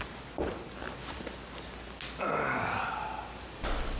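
A couple of light taps, then a sharp click about two seconds in, followed by a breathy human sigh that falls in pitch and lasts under a second.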